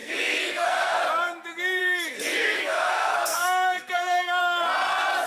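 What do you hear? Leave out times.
Sikh kirtan.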